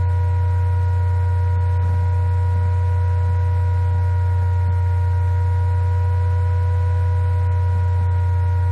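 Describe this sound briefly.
Laptop cooling fan running steadily, picked up by the laptop's built-in microphone: a constant low hum with several faint steady whining tones above it.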